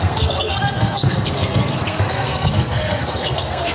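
A basketball being dribbled on a hardwood court, bouncing repeatedly, with sneakers squeaking and players' voices in the arena.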